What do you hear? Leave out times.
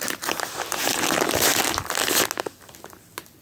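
Crinkling, clicking handling noise close to the microphone, as of plastic (a disc case or its wrapping) being handled.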